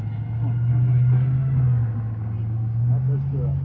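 A school bus's engine running on the nearby road, a loud low drone that swells in the middle and steps up in pitch about three seconds in as it pulls away.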